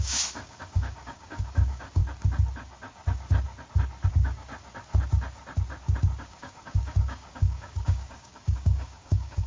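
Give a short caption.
Hands patting a fluffy Samoyed's body in a rhythm, giving a string of dull, muffled thumps, while the dog pants quickly throughout.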